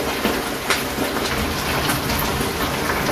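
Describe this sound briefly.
Frying pan sizzling steadily with a fine crackle as turkey and mushrooms heat in teriyaki sauce.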